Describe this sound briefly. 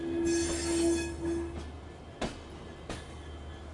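Passenger train rolling slowly into a station with a steady low rumble.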